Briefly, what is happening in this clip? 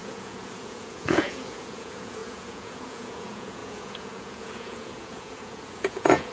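Honeybees in a crowded, open nuc box humming steadily at a low level.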